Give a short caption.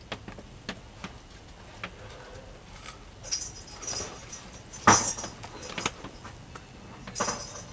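Scattered light clicks and three short rustling, hissy bursts.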